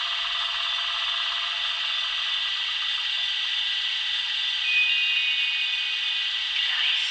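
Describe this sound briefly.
Sound-decoder audio from model Swiss electric locomotives (SBB Ae 6/6 and Re 6/6): a steady electric whine and hum of traction motors and blowers.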